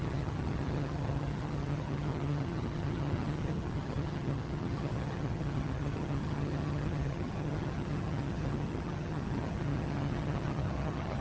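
Wind buffeting the microphone on a moving ferry deck, with the steady rush of water from the wake and spray. Near the end a faint high whine comes in as a Boeing 929 Jetfoil passes close on its foils.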